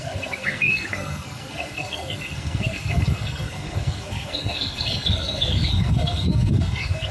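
Small birds chirping and twittering in short high calls, with a longer trill about four and a half seconds in, over low muffled rumbles that swell loudest about six and a half seconds in.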